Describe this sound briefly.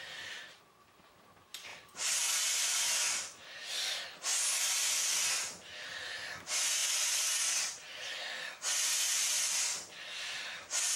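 Large inflatable beach ball being blown up by mouth.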